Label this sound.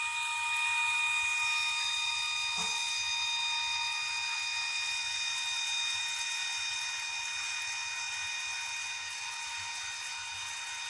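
stepper motor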